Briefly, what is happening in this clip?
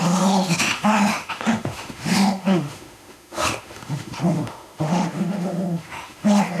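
A dog growls playfully in repeated short bursts as it rolls and rubs itself on its back in a post-bath frenzy.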